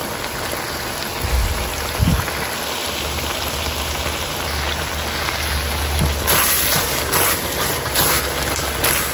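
Thick bottle gourd, milk and sugar mixture sizzling and spluttering in a wok as it is stirred with a silicone spatula and cooked down dry. From a little past halfway there are sharper pops and scrapes.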